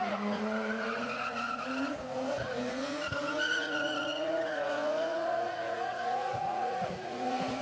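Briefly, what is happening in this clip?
A rally car's engine running hard, its revs climbing and dropping over and over with several deep dips as it is driven flat out on the hill-climb.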